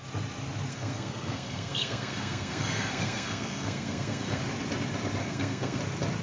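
Small motorcycle and scooter engines, with a pickup truck's engine, running at low speed as a line of them rides past, making a steady low drone with road noise.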